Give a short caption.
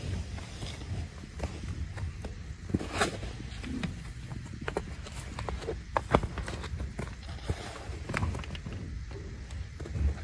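American bison feeding at a metal trough and moving about: scattered knocks and hoof steps over a low rumble.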